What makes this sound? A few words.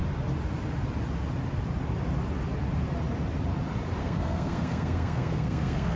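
road traffic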